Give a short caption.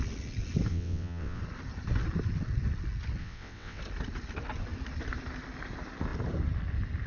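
Mountain bike descending a dirt trail at speed: wind buffeting the microphone with a heavy rumble, and the tyres and frame clattering over bumps and roots.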